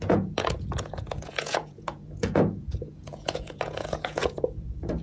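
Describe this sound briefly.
Thin clear plastic blister tray crinkling and crackling in irregular bursts as soft slime pieces are peeled out of its cups.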